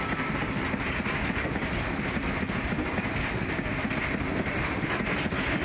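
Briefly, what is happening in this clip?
Steady running of the mobile flash butt rail welding machine's power unit, a constant mechanical drone with a low hum.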